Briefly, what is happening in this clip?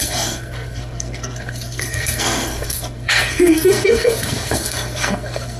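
An adult boxer and a boxer puppy play-mouthing each other: soft, quiet mouthing and breathing sounds.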